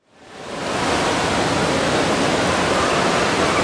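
Steady rushing din of a busy airport arrivals area, fading in over the first second.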